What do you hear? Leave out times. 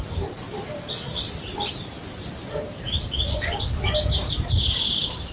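A bird singing faintly.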